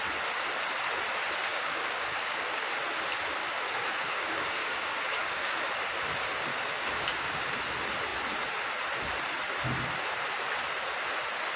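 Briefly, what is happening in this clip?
Steady rain falling on a rice field and leafy undergrowth: an even, unbroken hiss.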